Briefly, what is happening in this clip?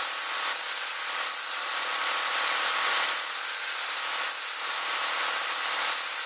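A hand turning chisel cutting a spinning wooden blank on a wood lathe: a continuous rough hiss of shavings being peeled off, wavering and dipping briefly many times as the cut goes on, over the steady tone of the running lathe.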